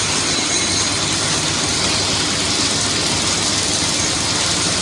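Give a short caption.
Christ C100 rollover car wash running: a steady, loud rushing noise of the machine's motors, brushes and water.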